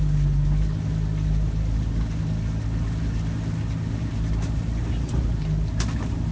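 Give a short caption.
Car engine running at low speed, heard from inside the cabin, its pitch rising and falling a few times with the throttle over a steady road rumble.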